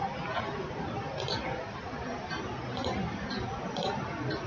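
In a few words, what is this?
computer mouse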